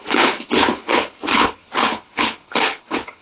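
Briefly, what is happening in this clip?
Close-miked eating sounds of translucent jelly sweets being bitten and chewed.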